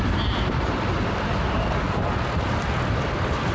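City street background noise: a steady low rumble of traffic with no distinct single event.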